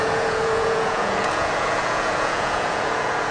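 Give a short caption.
Vacuum cleaner running steadily over carpet during pre-vacuuming.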